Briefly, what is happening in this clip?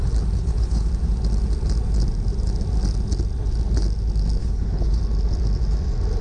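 Loud, steady wind rush over a bicycle-mounted action camera's microphone, riding at race speed in a pack of road bikes.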